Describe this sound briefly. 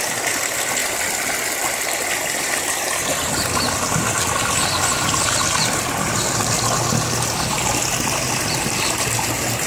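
Water pouring steadily from the pond filter's return pipe and splashing onto the surface of a koi pond.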